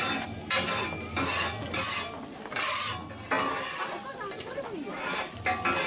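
Metal spatulas scraping across a hot teppan griddle in quick repeated strokes while okonomiyaki sizzle.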